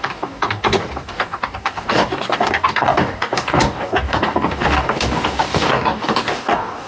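Irregular metallic clicking and rattling, several clicks a second: a door lock being picked with metal tools.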